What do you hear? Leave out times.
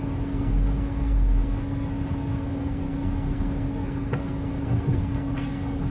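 Steady low hum inside a Tesla Model 3 cabin as the car creeps forward at well under one mile an hour, with faint low rumbles and a few light ticks.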